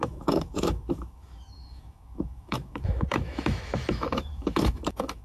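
Irregular sharp clicks and taps of a hand tool working the handbrake cable adjuster nut inside a car's centre console, taking up slack in a stretched cable. There is a short lull about a second in.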